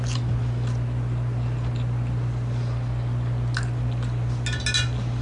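A person chewing a mouthful of food with lips closed: faint wet mouth clicks, a slightly louder cluster about four and a half seconds in, over a steady low electrical hum.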